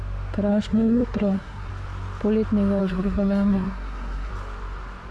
poems garden, Via Pasquale Besenghi, Trieste, Italy - sitting poem
čuteči, drsiš po njem
trenutki utripajoče ranjenosti
od drugega, od njega
ob sebi ...
čuteči drsiš po njem
trenutki utripajoče ranjenosti
od drugega
ob sebi hočeš še bližje
nastavljaš telo besede
razpiraš čas
da dosegaš najtanjše tančice
v besedah
hočeš čutiti samost
v kateri počiva prašno jutro poletnega žvrgolenja
while seated on a stump, birds and tree branches, spoken words
reading poems fragments on silences, written in summer mornings in 2013